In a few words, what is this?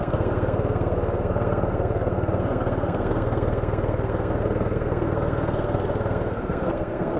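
go-kart engine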